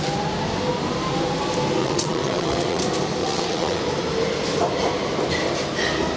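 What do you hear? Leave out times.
Subway train running, heard from inside the carriage.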